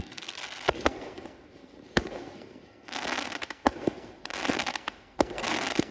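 Aerial fireworks going off: about a dozen sharp bangs at uneven intervals, with spells of dense crackling about halfway through and again near the end.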